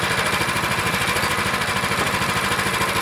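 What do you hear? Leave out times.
Gasoline engine of a modified Harbor Freight portable band sawmill running steadily.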